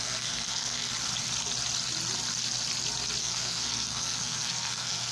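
Pork slices frying in oil in a pan: a steady sizzle with scattered small crackles.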